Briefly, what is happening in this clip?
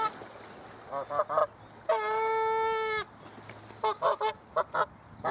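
Canada geese honking.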